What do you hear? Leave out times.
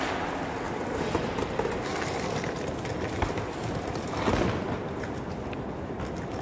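Hard-shell plastic equipment cases being handled on a concrete floor.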